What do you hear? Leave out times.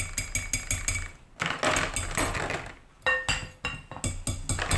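Wire balloon whisk beating a runny batter in a glass mixing bowl.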